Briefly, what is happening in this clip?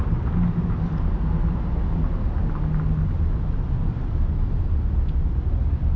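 Steady road traffic on a busy city street: cars, vans and trucks passing, with engine rumble and tyre noise.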